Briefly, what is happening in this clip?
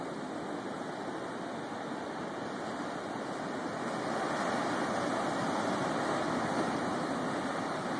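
Ocean surf breaking and washing up a sand beach.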